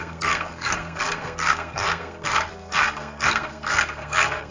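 Ratcheting wrench clicking in repeated strokes, about two a second, as an exhaust hanger bolt is backed out.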